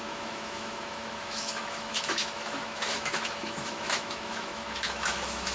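Scattered light clicks and taps of kitchen utensils and food being handled during cooking, over a steady hum.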